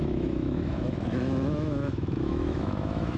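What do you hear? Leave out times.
2022 Gas Gas EX250F dirt bike's four-stroke single-cylinder engine running hard on a trail, its pitch rising and falling as the throttle is worked on and off.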